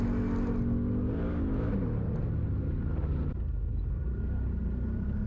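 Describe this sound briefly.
Can-Am Renegade XMR 1000R's V-twin engine through an SLG Sniper Series slip-on exhaust, running under load on a trail ride, revving up and dropping back again and again with the throttle. It is loud throughout, with short noisy surges on some of the harder pulls.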